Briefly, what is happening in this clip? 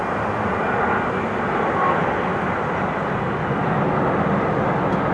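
Swiss Airbus A330 airliner flying low overhead with its landing gear down on approach.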